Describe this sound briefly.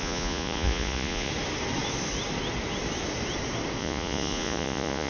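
Jet aircraft engine noise: a steady rush with a thin, steady whine.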